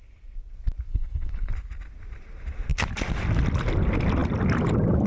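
Cliff jump recorded on a body-worn GoPro: rising wind noise on the microphone during the fall, a sharp splash on hitting the water about three seconds in, then underwater bubbling and churning.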